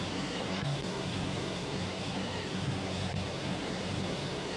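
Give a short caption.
Steady rush of a rocky hillside burn, a fast mountain stream, running at an even level with a few faint clicks over it.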